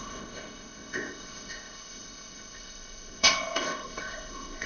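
Chicken pieces frying in hot oil in a steel kadai with a low sizzle, as they are lifted out half-fried with a steel ladle. There are several ringing metallic clinks of the ladle against the pan and plate, the loudest about three and a half seconds in.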